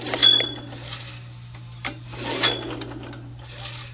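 Recoil starter cord pulled on the Suzuki engine of an old Toro push mower, the crankshaft whirring over briefly with each pull, about every two seconds. The engine spins freely without compression because the spark plug is out, and it does not fire: the plug is still not making a spark.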